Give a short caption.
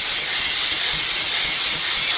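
Handheld angle grinder running continuously with an abrasive disc pressed against the steel of an axe head: a steady, high grinding hiss as the disc grinds the metal.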